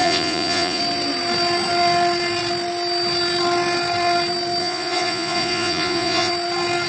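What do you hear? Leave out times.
CNC router spindle running with a steady whine while its bit carves a decorative groove pattern into a wooden cabinet door panel.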